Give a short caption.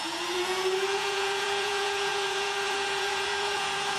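CNC router spindle spinning up toward about 25,000 rpm.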